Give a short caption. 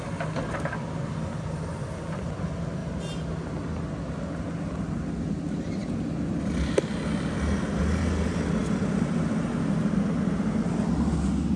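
JCB backhoe loader's diesel engine running steadily as it works.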